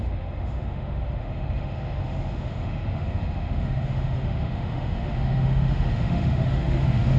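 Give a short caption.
DB Cargo Class 66 diesel locomotive approaching with a freight train of hopper wagons, its engine drone growing steadily louder as it nears.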